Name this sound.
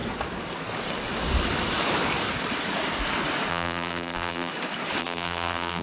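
sea waves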